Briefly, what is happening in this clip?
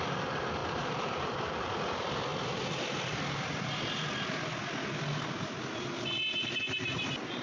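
Steady background traffic noise from a street.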